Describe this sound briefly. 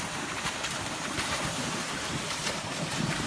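Shallow river rushing, with wind on the microphone.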